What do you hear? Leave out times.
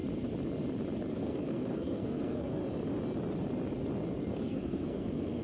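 Steady low wind buffeting and engine noise from a V8 pickup truck driving at speed, picked up by a camera mounted on the outside of the truck by the door.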